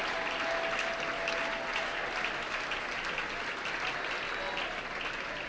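Congregation applauding: a dense, steady mass of hand-clapping that eases off slightly toward the end.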